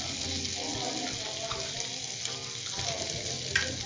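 Butter and a little oil sizzling with a steady fine crackle as they melt and bubble in a kadai, with one sharp tick near the end.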